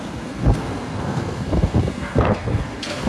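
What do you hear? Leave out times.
Heavy rain pouring down in a windstorm.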